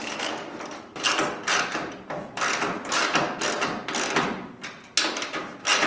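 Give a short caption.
Hand ratchet clicking in repeated runs of quick strokes as bolts are turned in and tightened.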